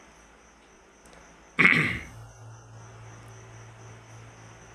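Crickets chirping steadily in the background. About two seconds in, a person coughs once, loudly, and a low steady hum follows.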